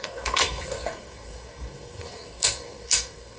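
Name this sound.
torque wrench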